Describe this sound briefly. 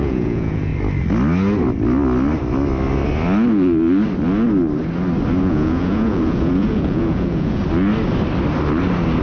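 Motocross dirt bike engine, heard close from the rider's helmet, revving up and falling back again and again as the rider works the throttle and gears around the track.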